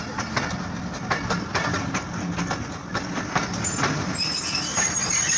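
Passenger train coaches rolling past on arrival, the wheels clicking in quick succession over the rail joints. A high squeal comes in about four seconds in as the train slows to a stop.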